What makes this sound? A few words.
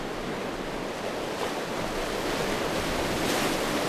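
ocean waves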